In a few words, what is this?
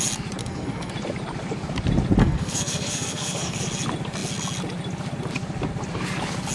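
fishing reel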